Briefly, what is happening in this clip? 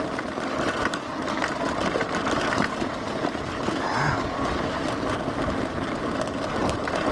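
Lectric XP 3.0 e-bike ridden over a rough dirt trail: a steady electric hub-motor whine over the constant noise of its fat tyres rolling on gravel and the bike rattling, with the odd knock.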